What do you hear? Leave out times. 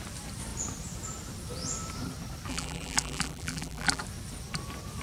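Outdoor ambience.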